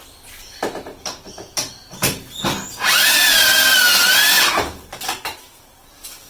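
Power drill driving a screw into a washing machine's plastic outer tub, its motor whining steadily for about a second and a half, starting about three seconds in. Clicks and knocks of handling the screws and tub come before and after it.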